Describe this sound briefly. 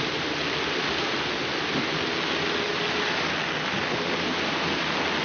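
Heavy rain and strong wind from a squall beating on a sailboat's deck and canvas covers: a steady, unbroken hiss.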